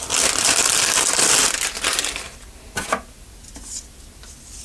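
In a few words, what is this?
plastic bag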